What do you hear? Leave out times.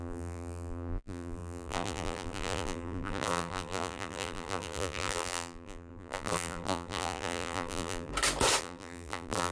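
Boomco Crank Force toy dart blaster being primed with its crank and fired over and over.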